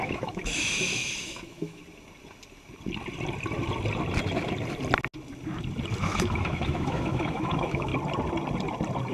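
Scuba diver breathing through a demand regulator underwater: a hissing inhale about half a second in, then exhaled bubbles rumbling and gurgling.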